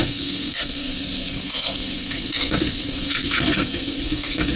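Spaghetti and shrimp sizzling in a metal frying pan as they are tossed with metal tongs, the tongs knocking against the pan about once a second.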